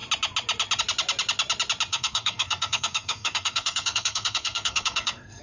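An Oriental dollarbird (tengkek buto) gives its harsh, rapid chattering call, about a dozen rough notes a second. The chatter breaks briefly about three seconds in and stops about half a second before the end.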